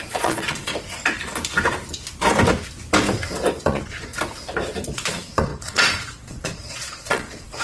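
Irregular light metal knocks and clanks of a pry bar and bolts being worked against a car's rear subframe and body, the sharpest about five and a half seconds in.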